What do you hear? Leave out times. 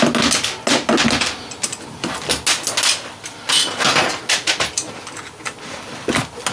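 Tacks and decorative nails being pried out of a wooden armchair frame with metal hand tools while the old upholstery is stripped.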